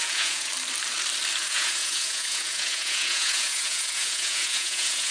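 Cornstarch-coated beef sizzling steadily in a hot oiled wok on high heat, turned and stirred with a spatula. The meat is browning rather than stewing in its juices.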